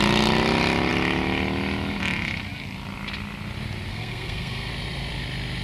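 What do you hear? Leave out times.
Harley-Davidson V-twin motorcycle accelerating past close by.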